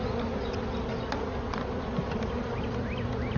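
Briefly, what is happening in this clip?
A mass of honeybees from a cut-out colony buzzing in a steady hum, with scattered small clicks and knocks from handling the frame and comb.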